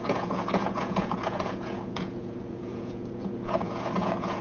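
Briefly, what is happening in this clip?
A spoon stirring salt into cold process soap batter in a plastic pitcher: quick gritty scraping and clicking against the pitcher's sides.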